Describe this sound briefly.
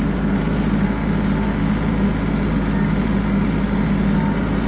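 John Deere 3038E compact tractor's three-cylinder diesel engine running at a steady speed, with no revving up or down.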